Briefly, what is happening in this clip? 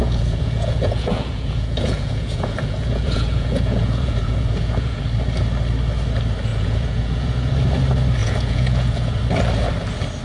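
Range Rover Sport engine running at low revs as the SUV crawls over loose rocks toward the microphone, its low hum growing louder as it comes closer. Tyres crunch over the stones.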